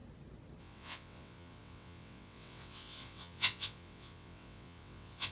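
A paper planner sticker being handled and pressed onto a planner page: a few sharp light clicks and taps, the loudest a little past halfway, with a faint papery rustle just before it.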